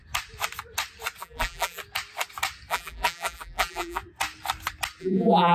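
Toy shotgun fired again and again: a rapid, irregular string of sharp cracks, about five or six a second, that stops about four and a half seconds in.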